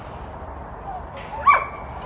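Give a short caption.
Canine yips and whines.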